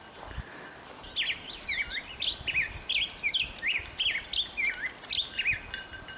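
A bird calling in a rapid run of short chirps that slide downward in pitch, starting about a second in and going on for about four seconds. It is an alarm call, warning that people are walking nearby.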